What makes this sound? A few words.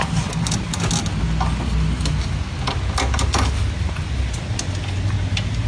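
hand tools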